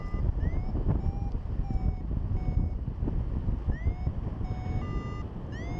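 Paragliding variometer beeping about twice half a second in short tones of changing pitch, some sliding upward, the audio signal that the glider is climbing in lift. Steady wind noise on the microphone runs underneath.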